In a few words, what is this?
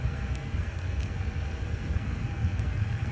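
wind noise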